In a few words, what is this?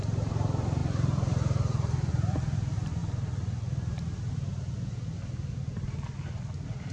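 vehicle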